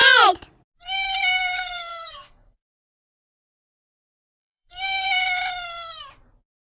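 A cat meowing twice, each meow about a second and a half long and sliding slightly down in pitch, the two about four seconds apart.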